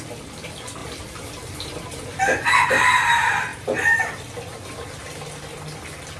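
A rooster crows once, a loud call about two seconds in that lasts about a second and a half. Under it, liquid trickles faintly as it is poured from a plastic jug into a plastic bottle.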